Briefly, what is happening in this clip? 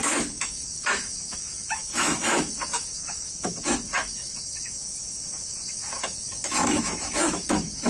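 Handsaw cutting through a pole in quick back-and-forth strokes.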